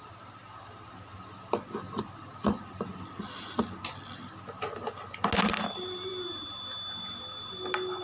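Light clicks and knocks of skincare jars and bottles being handled on a tabletop, with a louder clatter of several knocks about five and a half seconds in. After it a faint, steady high-pitched tone sounds for a few seconds.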